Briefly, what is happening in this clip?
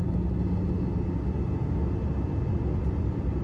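Cabin noise inside an Airbus A320-214 in flight: a steady, loud rush of airflow and CFM56 engine noise.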